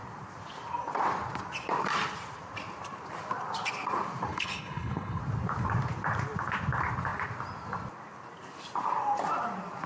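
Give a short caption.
Sounds of a hard tennis court: a run of quick light clicks early on.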